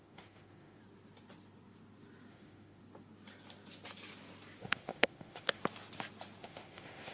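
Puppy scrambling and pawing on sheets of newspaper laid over a wooden floor: the paper rustles and crinkles under its feet. About halfway through comes a quick run of five or six sharp clicks and taps.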